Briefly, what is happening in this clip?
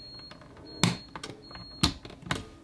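Irregular clicks, taps and knocks of a hard plastic box and small merchandise being handled on a table.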